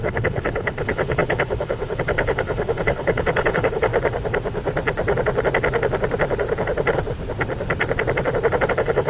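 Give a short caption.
Dense, rapid clicking and rattling picked up underwater by a camera being towed on a trolling line with a crankbait. It keeps up steadily throughout.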